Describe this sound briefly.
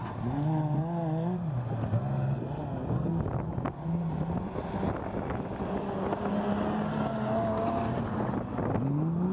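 Engines of GAZ-51 race trucks revving hard, their pitch climbing and dropping again and again as they accelerate and lift around the course, with more than one engine heard at once.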